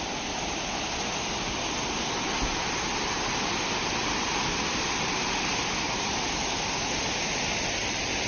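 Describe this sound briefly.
Steady rush of a fast mountain stream pouring as white water over boulders and rocky ledges.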